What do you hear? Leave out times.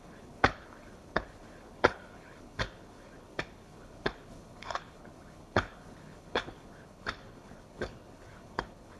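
Axe chopping into a felled log, sharp single strikes.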